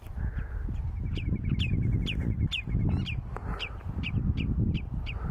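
Common redshank calling in flight: a quick run of short notes, then sharp, falling calls repeated about twice a second.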